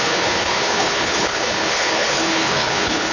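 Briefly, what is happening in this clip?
Corded electric drill driving a nibbler attachment that punches its way through a thin metal sheet: the motor whines steadily under the dense cutting noise.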